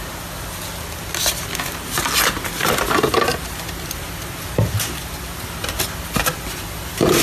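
Cardboard boxes handled by hand: light rustling and clicking scrapes, a single knock midway, then a louder knock with a brief scrape near the end as a box is set down on a wooden table.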